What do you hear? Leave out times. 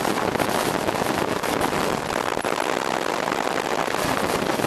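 Street go-kart's small engine and road noise heard from on board the kart while driving, a steady, dense crackling rattle.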